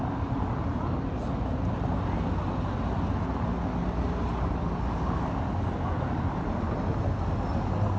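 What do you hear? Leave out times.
Road traffic noise: car engines running and passing in a steady hum, with people's voices in the background.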